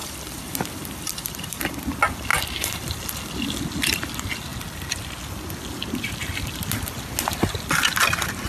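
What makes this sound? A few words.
campfire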